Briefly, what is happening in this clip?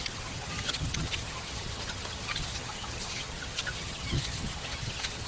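Farmyard ambience.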